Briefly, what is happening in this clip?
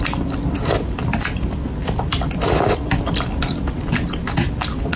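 A person chewing and eating spicy braised fish with sharp, irregular wet mouth clicks and smacks, heard close up.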